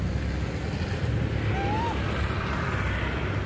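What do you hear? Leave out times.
Steady low wind rumble on the microphone.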